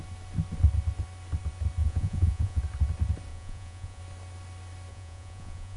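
Computer keyboard being typed on in a quick, irregular run of dull, low knocks for a couple of seconds, over a steady low hum.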